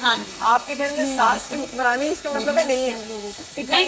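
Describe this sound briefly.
A woman speaking into a microphone, with a steady sizzle of food frying in a pan underneath.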